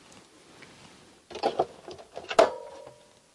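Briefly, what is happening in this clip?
Batteries being pushed into a toy car's plastic battery compartment: three bouts of scraping and rattling, each ending in a sharp click as a battery snaps into the spring contacts.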